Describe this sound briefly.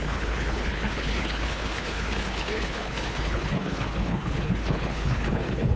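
Heavy rain falling steadily, heard from inside a vehicle, with an engine running low underneath.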